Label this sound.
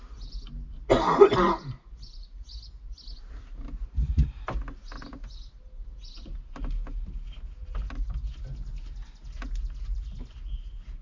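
hand tools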